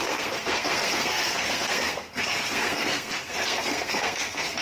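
Large brown paper bag rustling and crinkling as hands rummage inside it, with a brief pause a little past two seconds in.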